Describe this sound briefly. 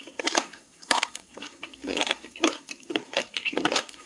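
Close-miked eating sounds: many irregular wet crunches and clicks of chewing raw seafood and pickled ginger.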